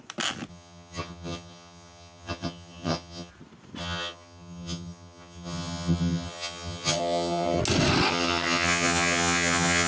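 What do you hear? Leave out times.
Electric mixer grinders blending milk and chocolate in steel jars: a few clicks and knocks of jars and lids being handled.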